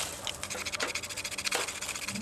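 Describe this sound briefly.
Dry fern and grass tinder rustling as it is handled.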